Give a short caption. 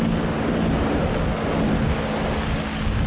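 Wind buffeting the camera microphone over the wash of surf breaking on a sandy beach. A faint steady low drone runs underneath for much of it.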